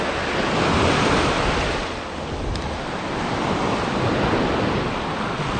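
Small surf waves washing up and draining off a sandy beach, with wind buffeting the microphone. The wash swells about half a second in, eases off briefly, then builds again.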